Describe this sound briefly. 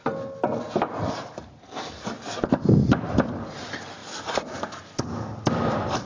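Plasterboard sheet being pushed and pressed onto the glued wall: a run of irregular knocks and rubbing scrapes of the board against the wall.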